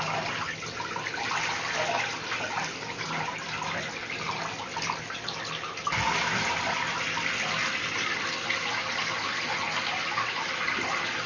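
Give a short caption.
Bathwater splashing irregularly as hands wash a cat in a bathtub.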